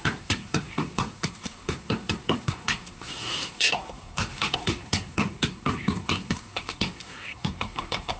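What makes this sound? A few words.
stone on clay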